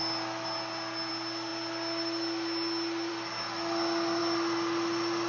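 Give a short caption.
Built-in electric air pump of a King Koil queen air mattress running, a steady motor hum over a rush of air.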